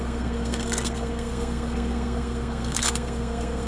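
Tarot cards being handled: two short, crisp rustles, about a second in and about three seconds in, over a steady low hum.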